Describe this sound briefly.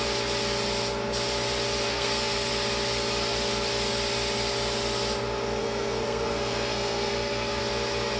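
Lacquer spray gun hissing in bursts over the steady hum of the sprayer's motor.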